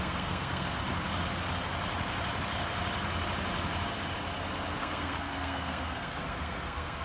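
Diesel engines of two tractors hitched in tandem by a chain, a Ford 3610 and a second Ford, running steadily under load as they tow a heavily laden fodder trolley out of soft ground; a continuous low engine drone that eases a little partway through.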